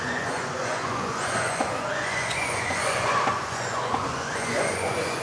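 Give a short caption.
Several electric RC off-road buggies racing in the modified class.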